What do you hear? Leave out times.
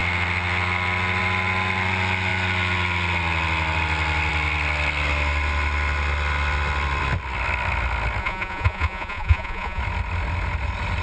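Simonini two-stroke paramotor engine running steadily behind the pilot.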